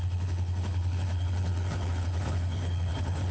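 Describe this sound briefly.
Diesel freight locomotive's air horn sounding the grade-crossing warning as the train approaches.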